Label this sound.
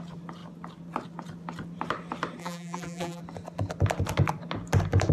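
slime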